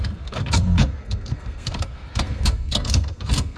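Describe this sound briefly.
Hand tools and plumbing parts under a kitchen sink being worked and handled: a steady run of rapid clicks, knocks and clatter, over a low rumble.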